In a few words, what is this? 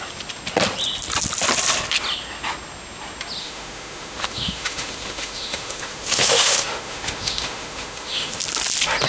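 water spray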